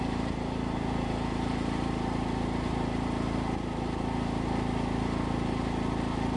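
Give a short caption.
Briggs & Stratton Vanguard engine of a Coleman portable generator running at a steady speed.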